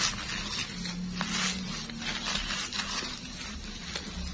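Electric clothes iron sliding back and forth over layered plastic sheeting, a faint scraping rustle with each of several strokes.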